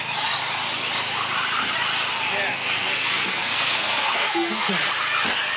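Several radio-controlled mini truggies running around a dirt track, their motors whining up and down in pitch as they speed up and slow for the corners, with a steady hiss of tyres and dirt. Voices come in near the end.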